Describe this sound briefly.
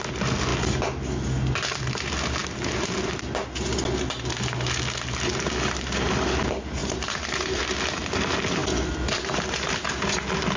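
Hands crushing and crumbling blocks of gym chalk, dyed and plain, in the palms: a dense, continuous crunching and crackling of the chalk breaking apart.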